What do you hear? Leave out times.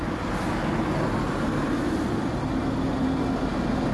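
Alexander Dennis Enviro200 MMC single-deck buses and other traffic driving past, the bus engines running with a steady low hum.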